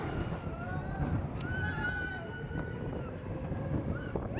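Space Mountain roller coaster train rumbling along its track in the dark, with riders' short squeals and voices over it, and a rising shriek near the end.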